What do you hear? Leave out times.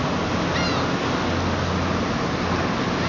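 Steady rushing riverside ambience of moving river water and distant city traffic.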